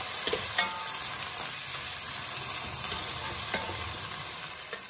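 Chopped tomatoes sizzling in hot oil in a kadhai with onion, ginger and garlic as they are stirred, with a few sharp clicks of the utensil against the pan.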